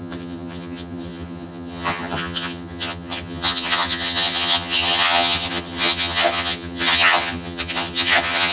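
Hands crinkling and tearing open the foil wrapper of a trading-card pack. The dense crackling rustle starts about one and a half seconds in and continues in quick irregular bursts.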